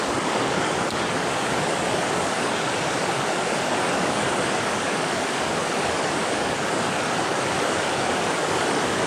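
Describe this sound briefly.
Steady rushing of a small mountain stream pouring over rocks in shallow rapids, close by.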